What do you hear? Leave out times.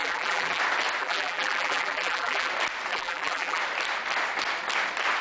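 Audience applauding: a long, steady round of dense clapping with a few faint calls over it.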